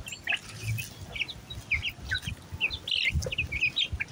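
Young chickens peeping in short, high chirps as they feed, the calls coming thicker in the second half, with a couple of dull low bumps near the end.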